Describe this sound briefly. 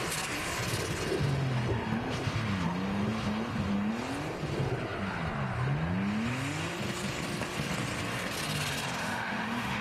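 BMW E30 turbo drifting: its engine revs rise and fall again and again as the throttle is worked, over tyres skidding and squealing on the tarmac.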